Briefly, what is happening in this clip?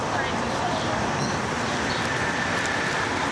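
Steady city street traffic noise, with cars driving past.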